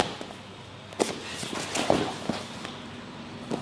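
Bare feet stepping and shuffling on a grappling mat, with a few sharp thuds as two grapplers go through a takedown and land on the mat.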